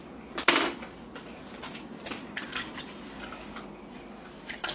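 Sharp taps and clinks of eggs being cracked against a glass mixing bowl, with a fork knocking in the bowl: a handful of separate knocks spread over the seconds.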